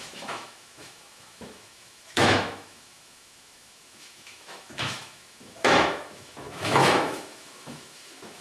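A hard black plastic carrying case handled on a tabletop: a sharp knock about two seconds in, a smaller one, then a second sharp knock about five and a half seconds in, followed by a longer, duller clatter.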